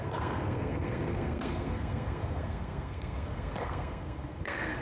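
A rally of sharp hits on a ball, several strikes about a second apart, each with a short ring, the loudest near the end.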